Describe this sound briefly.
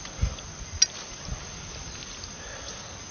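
Steady high-pitched drone of insects, with a few faint sharp clicks of hickory nut shell being picked apart by hand with a small pointed tool.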